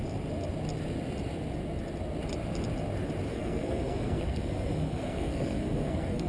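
Steady rush of wind and road noise on a bicycle-mounted action camera's microphone while riding, with a few faint ticks about two and a half seconds in.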